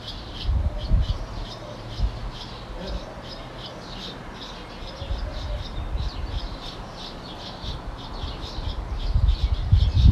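A chorus of small birds chirping: many short high chirps in quick succession, without a break. Low rumbling surges come and go under it, loudest near the end.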